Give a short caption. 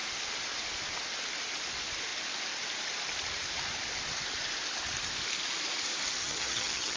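Steady rush of a shallow stream flowing over rocks, with occasional low rumbles.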